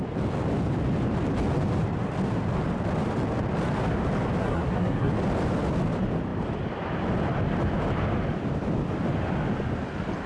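Jet aircraft roar mixed with wind buffeting the microphone. It is a loud, steady rumble, with a little more hiss coming in about two-thirds of the way through.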